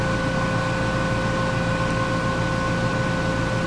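Steady room ventilation running: an even hiss and low hum with a few constant tones held over it, no change throughout.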